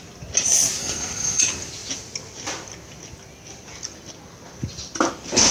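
Chopsticks and spoons clinking and tapping against ceramic plates and bowls as people eat, with one sharp clink about one and a half seconds in and a few more near the end. A short whine comes just before the end.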